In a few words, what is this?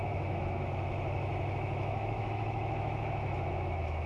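truck engine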